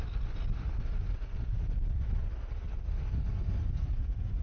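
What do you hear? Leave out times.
Viking aircraft engine running steadily with a heavy low rumble.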